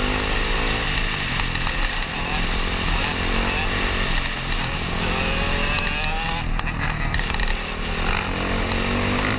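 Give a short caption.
Dirt bike engines running at speed.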